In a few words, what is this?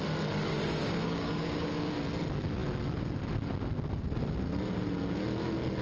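race car engine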